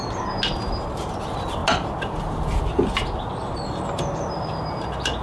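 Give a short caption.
Scattered small clicks and taps of hands working the plastic drain plug loose at the bottom of a magnetic central heating filter canister.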